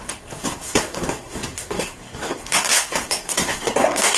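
Inflated latex modelling balloon (a 260) rubbing against itself and the hands as it is pushed through a loop and twisted into shape: a series of short scrapes, loudest about three seconds in and again near the end.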